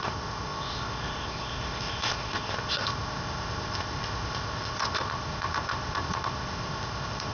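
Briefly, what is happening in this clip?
Sharp plastic clicks and taps as the power steering reservoir cap and its dipstick are unscrewed, lifted out and handled.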